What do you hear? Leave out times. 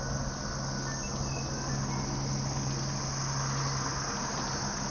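Motorcycle engine running at a steady, unchanging note, with a high, steady chirring of insects over it.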